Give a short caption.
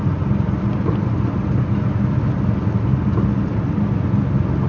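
A spatula stirring a thickening sweet-and-sour vegetable sauce in a pan, with a few scattered clicks and scrapes against the pan over a steady low kitchen hum.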